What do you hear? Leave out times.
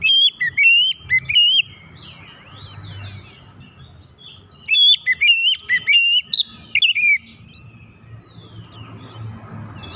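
Oriental magpie-robin (kacer) giving its calling screech.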